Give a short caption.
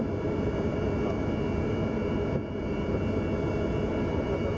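The An-124 Ruslan's four Progress D-18T turbofans running steadily during taxi, heard inside the cockpit: a steady high whine over a loud rushing noise.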